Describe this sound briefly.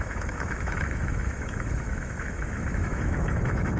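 Wind buffeting the microphone of a camera moving along a dry dirt trail, a steady low rumble with tyres rolling over dirt and scattered small clicks and rattles.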